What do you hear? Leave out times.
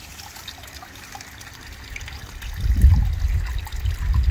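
Water trickling steadily, as from a garden pond's water feature.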